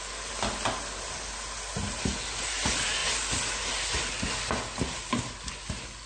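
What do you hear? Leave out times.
Chopped canned tomatoes sizzling as they fry in a pan of onions and spice paste, while a wooden spatula stirs them in, knocking and scraping against the pan a few times.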